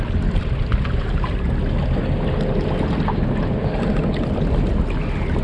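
Steady wind rumbling on the microphone over lapping harbour water, with a few faint ticks.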